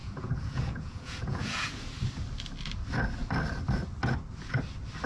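A white plastic livewell fitting being screwed on by hand through the wall of a cooler: rubbing and scraping, with several light clicks and knocks in the second half.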